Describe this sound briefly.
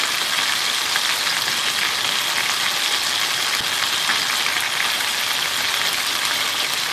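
Chicken thighs sizzling steadily in soy sauce liquid in an uncovered frying pan, the sauce bubbling as it cooks down.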